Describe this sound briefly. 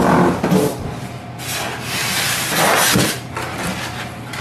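Irregular rustling, crinkling and scraping of packaging being handled as a printer is unboxed: plastic wrap, styrofoam inserts and the cardboard box.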